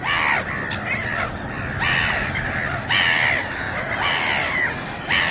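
Seagulls calling, one cry about every second.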